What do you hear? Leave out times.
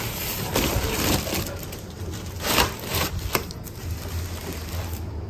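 Clear plastic garment bags crinkling and rustling as wrapped clothes on hangers are handled in a cardboard box, with a few sharper crackles.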